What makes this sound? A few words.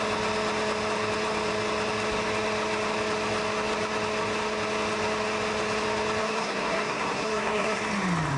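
blender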